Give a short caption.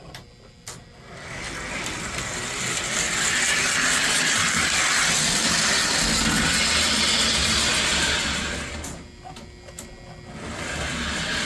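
A small electric motor whirring in four long passes, each swelling up and fading away, with a few sharp clicks in between.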